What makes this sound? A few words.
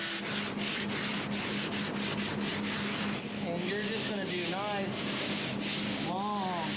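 sanding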